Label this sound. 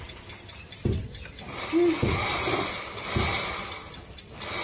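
flour sieve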